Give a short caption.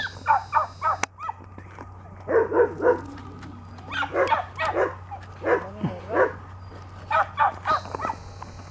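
Several dogs barking and yipping in repeated short bursts, with whimpers between.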